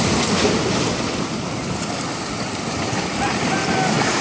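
Steady rushing wash of surf against shoreline rocks, with wind buffeting the microphone.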